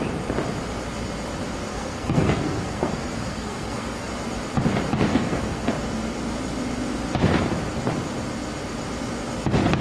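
Aerial fireworks shells bursting: a series of booms, each with a ringing tail, about every two to three seconds over a steady background noise.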